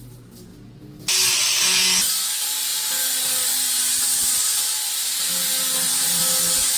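Handheld angle grinder with a sanding disc, switched on and grinding the edge of a clear sheet. It starts abruptly about a second in and runs steadily as a loud, hissing whine.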